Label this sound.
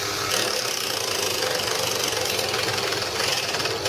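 angle grinder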